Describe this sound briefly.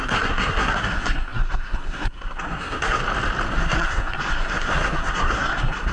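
Wooden roller coaster train running along its track, heard from onboard: a continuous loud rumble and clatter of wheels on the wooden track, with many sharp clicks.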